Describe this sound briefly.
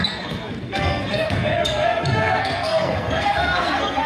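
Basketball game in a gymnasium: spectators' and players' voices and shouts echoing in the large hall, with a basketball bouncing on the hardwood floor and scattered sharp knocks.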